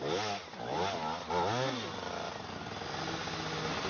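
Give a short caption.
Several enduro dirt bike engines revving at different pitches, the revs rising and falling unevenly as the bikes labour up a steep, muddy climb.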